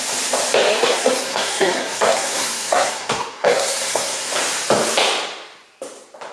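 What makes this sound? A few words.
cardboard box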